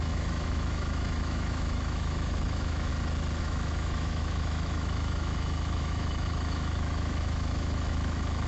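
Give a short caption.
Vehicle engine running steadily under way, heard loud from inside the cab together with road noise.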